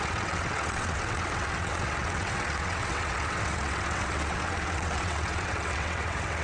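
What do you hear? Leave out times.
Swaraj 978 FE tractor's diesel engine running steadily while it pulls a rotavator through soil.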